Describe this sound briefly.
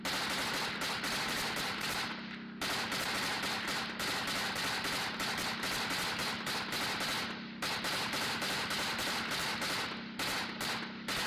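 Close automatic gunfire.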